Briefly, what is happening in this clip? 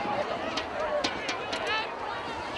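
Spectators in the stands of a football stadium chattering, many voices talking at once, with a few sharp clicks standing out.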